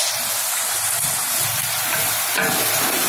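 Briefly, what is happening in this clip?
Chicken keema and green peas sizzling in an aluminium pot while a steel spoon stirs them, with a few sharp knocks of the spoon on the pot.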